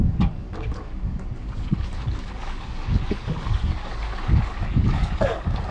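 A few knocks as the square metal tin is handled and opened, then a steady stream of clear liquid pouring from the tin's spout and splashing into a plastic basin, starting about two seconds in.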